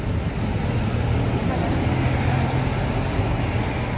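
A motor vehicle engine running with a steady low hum and road noise, swelling slightly toward the middle.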